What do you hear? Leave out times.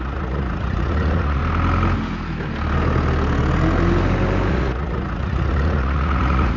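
A tractor engine running and revving in repeating swells, with a deep rumble.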